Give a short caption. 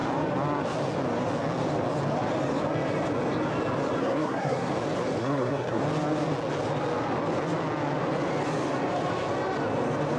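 Two-stroke motocross bikes racing, their engines revving up and down and overlapping continuously as riders work the throttle through the turns.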